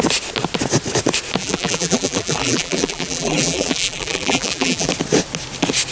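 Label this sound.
pen writing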